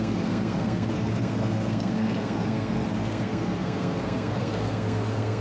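Steady low hum under an even hiss, a constant mechanical drone in a small room, with no change in level.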